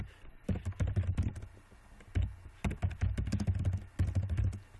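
Typing on a computer keyboard: a quick, irregular run of keystrokes, with a short lull about one and a half seconds in before the typing picks up again.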